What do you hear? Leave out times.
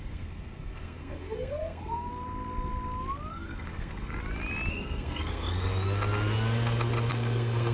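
Electric motor and propeller of a Synchronus Goat ultralight powering up for takeoff.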